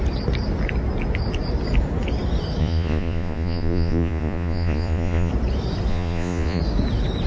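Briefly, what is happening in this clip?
Outdoor ambience: a steady low rumble with faint, repeated high chirping and a few soft clicks.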